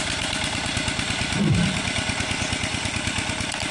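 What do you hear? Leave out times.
Yanmar single-cylinder diesel of a Quick G1000 two-wheel hand tractor chugging steadily under load while ploughing a muddy field, an even rapid run of firing pulses.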